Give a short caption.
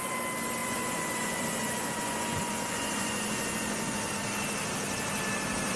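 Eurocopter EC155 twin-turbine helicopter running on the ground with its rotor turning, a steady loud turbine and rotor noise. Several whining tones slowly fall in pitch throughout.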